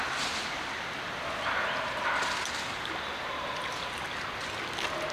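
Steady outdoor background noise, an even hiss with a few faint clicks and short faint high tones.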